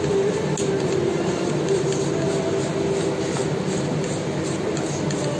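Paintbrush dragged lightly over a raised, moulded cast frame, dry-brushing with very little paint: soft scratchy strokes with a few faint ticks, over a steady low background hum.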